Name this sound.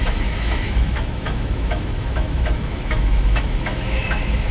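clicks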